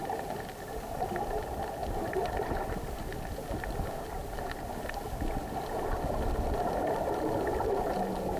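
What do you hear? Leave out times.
Underwater bubbling and gurgling of snuba divers' exhaled air streaming from their regulators.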